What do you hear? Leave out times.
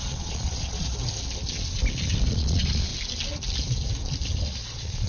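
Water running from a hose and splashing onto a wet concrete floor, a steady hiss.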